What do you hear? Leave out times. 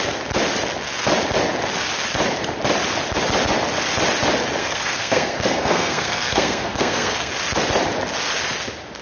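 Fireworks bursting close overhead.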